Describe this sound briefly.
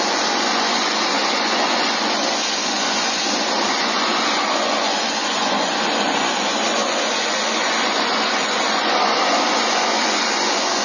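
Pressure-washer jet spraying water onto a tractor radiator's fins to clean out dirt: a loud, steady hiss of spray, with a steady low hum beneath it.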